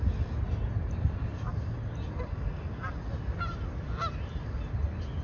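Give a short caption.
A flock of Canada geese honking: many short calls scattered irregularly throughout, over a steady low rumble.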